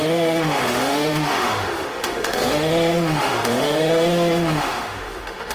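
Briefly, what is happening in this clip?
JetSurf Race DFI motorised surfboard's small two-stroke engine revved in a series of short blips.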